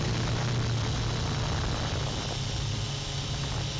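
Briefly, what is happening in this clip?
Syma X8C quadcopter's motors and propellers humming loudly, heard from the camera mounted on the drone itself.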